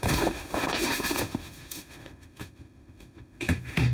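Paper sticker sheets and stickers handled on a desk: soft rustling and light clicks, a quiet pause, then a couple of sharp clicks near the end.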